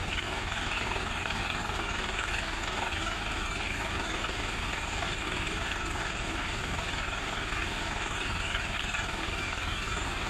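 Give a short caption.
Mahindra 575 DI tractor's four-cylinder diesel engine idling steadily at close range.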